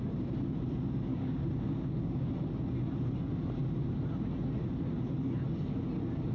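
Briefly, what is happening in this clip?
Steady jet airliner cabin noise during the descent: an even, low drone of engines and rushing air, heard from inside the cabin beside the wing.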